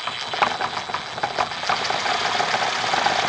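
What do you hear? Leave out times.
Cordless drill running, spinning an empty spool to wind braided fishing line off a supply spool.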